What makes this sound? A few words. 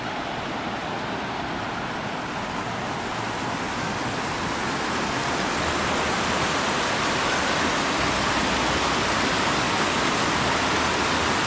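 stream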